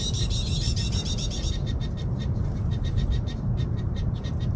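A rapid, high-pitched trill of chirps from a small animal, about ten a second. It drops off sharply about one and a half seconds in, and fainter chirps go on after that, over a steady low rumble.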